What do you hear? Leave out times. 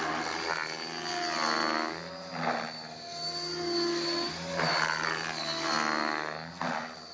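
Electric radio-controlled helicopter in flight, the pitch of its rotor and motor sweeping up and down again and again as it manoeuvres and passes close, over a steady high whine.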